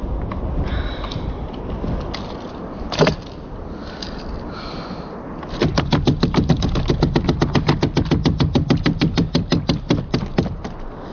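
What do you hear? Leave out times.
Knocks and scrapes on a fishing kayak as a freshly landed fish is handled aboard.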